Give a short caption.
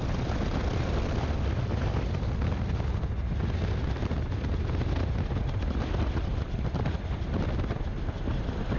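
Go-kart engine running hard at racing speed, heard from a camera on the kart, with wind rushing over the microphone. It is a steady, loud noise with a strong low rumble.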